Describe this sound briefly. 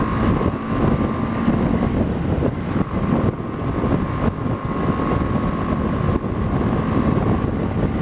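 BMW G 310 GS's 313 cc single-cylinder engine accelerating hard up through the gears.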